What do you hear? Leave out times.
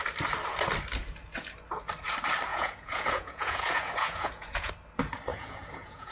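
Foil trading-card packs and cardboard packaging crinkling and rustling as they are handled, with many small irregular crackles and taps.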